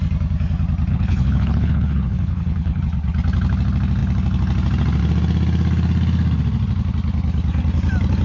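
V-twin bobber motorcycle engine running at low revs, its steady pulsing beat rising and falling a little as the bike labours slowly through soft sand.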